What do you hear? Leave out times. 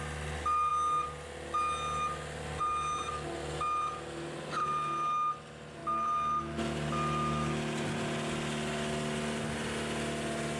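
John Deere skid steer's engine running under load as it works.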